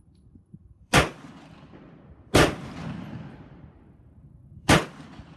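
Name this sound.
pistol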